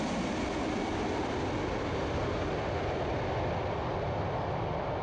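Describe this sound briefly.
Four jet engines of a Boeing 747-400F freighter on landing approach, passing low overhead.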